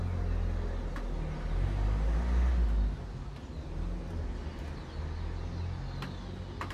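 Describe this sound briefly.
Evening city ambience.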